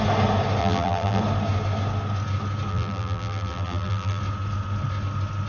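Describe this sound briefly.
Small metal lathe switched on and running with a steady motor hum and whine.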